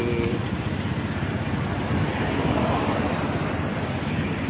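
Roadside traffic noise: motorbike and car engines running past, a steady low rumble.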